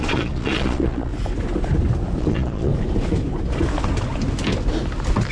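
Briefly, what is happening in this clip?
Sounds on the deck of a fishing boat at sea: a steady low rumble with irregular knocks and clatter scattered throughout.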